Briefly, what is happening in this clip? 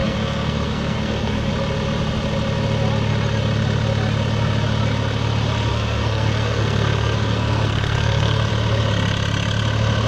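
Swaraj 744 FE tractor's three-cylinder diesel engine running steadily under load, driving a rotavator that churns a waterlogged field for paddy puddling.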